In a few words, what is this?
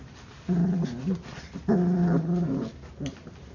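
puppy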